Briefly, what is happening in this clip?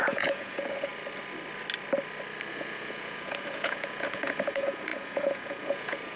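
Scattered clicks and rustling of helmets and harness gear being handled inside a rally car's cabin, over a steady low hum.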